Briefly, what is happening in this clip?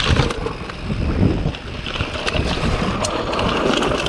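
Polygon Siskiu D5 full-suspension mountain bike descending a dirt trail, heard from an on-board action camera: continuous wind buffeting on the microphone, with tyres on dirt and rock and the bike rattling over bumps.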